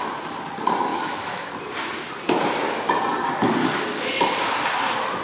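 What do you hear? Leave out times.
Tennis rally: about six sharp racket strikes and ball bounces at uneven intervals, each trailing off in the echo of a large indoor hall.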